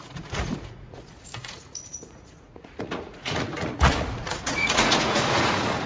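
A sharp metal clunk about three and a half seconds in, then a truck's cargo door sliding open with a rush of rattling noise lasting about two seconds.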